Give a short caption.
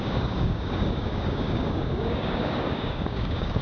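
Wind buffeting an action camera's microphone during a fast ski run, with the rush of skis over the snow underneath.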